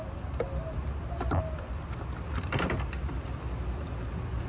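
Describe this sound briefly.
Outdoor ambience.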